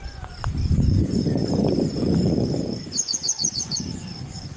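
Insects chirping in a steady, evenly pulsing high trill, with a quicker burst of higher chirps a little past the middle. A louder low rumbling noise covers the first half.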